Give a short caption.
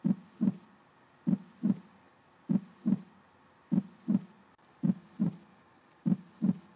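Heartbeat sound.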